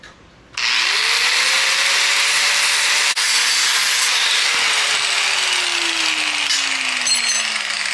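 Corded angle grinder with a thin cutoff wheel switched on about half a second in. Its motor whine rises quickly to speed, then it cuts through steel angle iron with a loud grinding hiss. In the second half the whine falls steadily in pitch.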